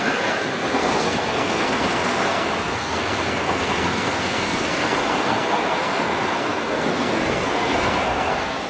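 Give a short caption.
Freight trains passing close on an electrified main line.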